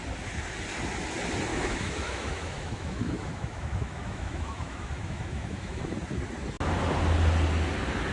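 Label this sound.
ocean waves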